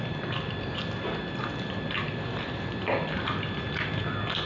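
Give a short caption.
Eating by hand: fingers mixing and scooping rice and dal on a steel plate, with chewing. Short, irregular wet clicks and smacks scattered throughout.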